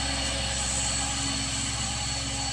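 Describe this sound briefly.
Diesel truck engines labouring uphill as a Fuso truck tows a Colt Diesel that ran out of power on the climb. The steady low drone slowly fades as the trucks pull away.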